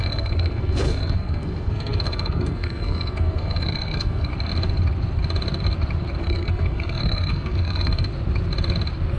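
Steady low wind rumble on the microphone and tyre noise from a bicycle rolling along a paved trail. There is one quick falling swish about a second in.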